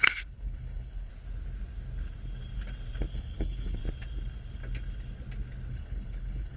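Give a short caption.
2018 Subaru Forester driving slowly over a snowy track, heard from inside the cabin as a steady low rumble.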